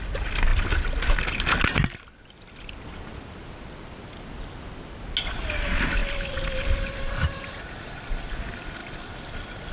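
Dog lapping and splashing water in a plastic tub, ending in two sharp knocks about two seconds in. About five seconds in, the push-button drinking fountain clicks on, and water runs with a hiss and a faint steady tone for a couple of seconds.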